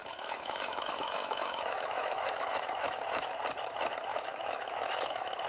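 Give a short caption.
Old hand-cranked telephone magneto generator being turned fast.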